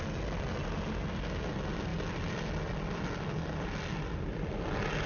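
Long March 7 rocket engines running in ascent: a steady, dense rumble and roar that holds an even level throughout.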